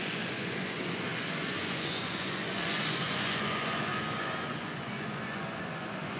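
Motor boat under way: its engine running steadily under a constant rush of water and wind noise.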